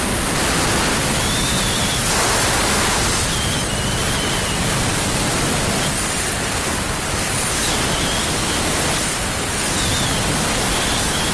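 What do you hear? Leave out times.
Loud, steady wind rushing over the microphone of a camera on a moving motorcycle at road speed, covering everything else. Now and then a faint high whistle wavers through it.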